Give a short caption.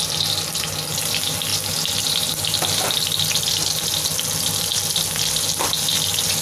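Spring rolls shallow-frying in hot oil in a wok.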